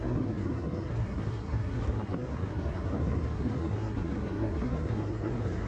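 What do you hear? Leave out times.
Electric train's running rumble heard from inside the car, dying away as the train brakes and comes to a stop at a station platform.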